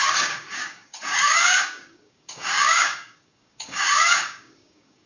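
Toy remote-control car's electric motor whirring in four bursts of about a second each, rising in pitch as it spins up, its wheels spinning against the sofa cushion: the car is stuck.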